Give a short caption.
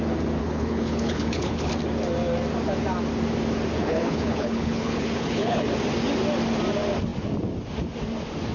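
Tour boat's engine running steadily with a low hum, under the rush of wind and water.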